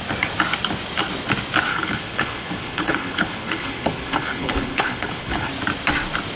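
Ratcheting screwdriver clicking irregularly, a few faint clicks a second, as it backs screws out of a radio-controlled truck's chassis.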